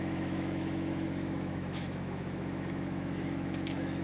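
A boat's engine running steadily, heard on board as a low, even hum, with a few faint clicks over it.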